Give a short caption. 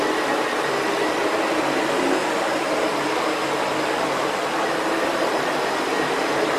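Sebo Felix upright vacuum cleaner running steadily, its motor and electric powerhead brush roll working through a deep shag rug, with a faint steady whine over the airflow noise.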